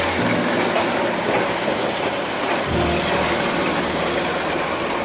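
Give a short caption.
Eizan Electric Railway 900 series 'Kirara' electric train running slowly past at close range.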